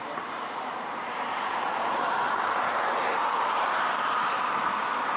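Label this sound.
vehicle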